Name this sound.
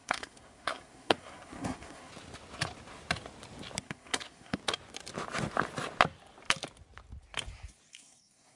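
twigs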